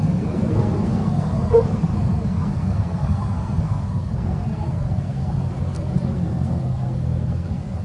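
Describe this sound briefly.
A steady low engine rumble.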